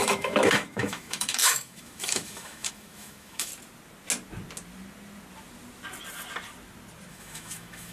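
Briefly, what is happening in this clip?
Mechanical clicks and knocks from an NCR Class 6000 cash register being worked by hand.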